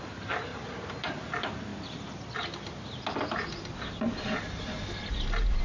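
A few faint, irregular clicks and taps as a JVC micro hi-fi system is switched on and its buttons pressed. A low hum and a faint high whine start from about five seconds in as the unit powers up.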